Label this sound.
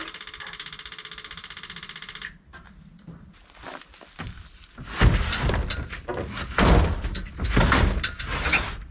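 crawler engine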